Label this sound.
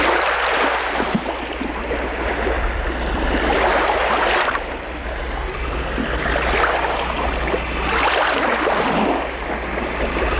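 water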